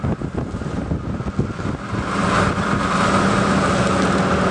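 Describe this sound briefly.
A 2000 Toyota Celica GT-S rolling slowly over concrete pavement, heard from just behind its left front wheel: a noisy rumble of tyre and road with wind on the microphone and frequent small knocks.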